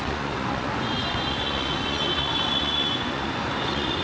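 Steady low background rumble, with a faint high-pitched whine that comes in about a second in.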